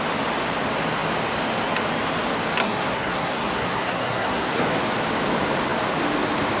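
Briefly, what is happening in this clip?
A few sharp metal clicks as a lathe's four-way tool post and a cutting tool bit are handled and set.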